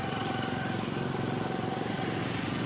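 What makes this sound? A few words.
engine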